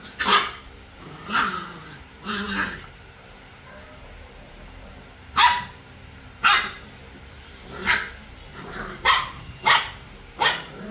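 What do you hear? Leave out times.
Three-week-old puppies yapping as they play.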